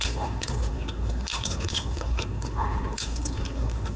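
Close-miked wet chewing and biting of a soft, juicy fried chicken drumstick, with irregular sharp lip and mouth smacks, about half a dozen over a few seconds.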